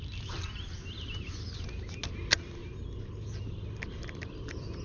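Birds chirping over a steady low rumble, with a few sharp clicks, the loudest about two and a half seconds in.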